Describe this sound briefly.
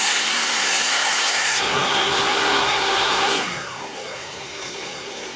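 Portable jobsite table saw running and crosscutting pine boards, with a shop vacuum pulling dust through an overhead blade hood.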